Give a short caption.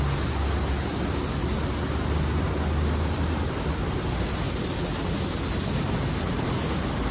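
Steam locomotive standing at a station: a steady hiss and rumble.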